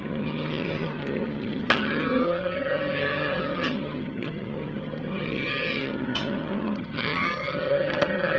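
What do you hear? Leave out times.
Many cattle mooing over one another.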